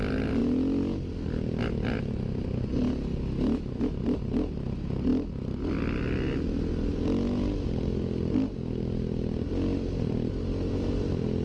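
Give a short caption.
Dirt bike engine running under way, mostly steady on the open road.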